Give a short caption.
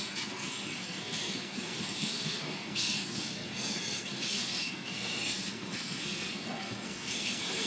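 Loaded coal hopper cars of a freight train rolling past, their steel wheels running on the rails in a steady, loud noise that is strongest in the high range, with short clicks now and then.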